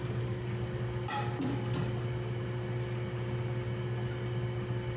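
Fried tofu cubes tipped from a metal bowl into a stainless steel stockpot of broth. A few sharp clinks and knocks of metal on metal come in the first two seconds, one with a short ring, over a steady mechanical hum.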